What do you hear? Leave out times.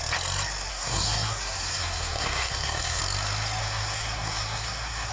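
Farm tractor engine running steadily under load while pulling a plow through the field.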